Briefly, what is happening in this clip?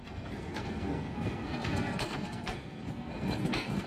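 Stainless steel passenger coaches of a departing intercity train rolling past close by, their wheels clattering over the rail joints in a steady clickety-clack.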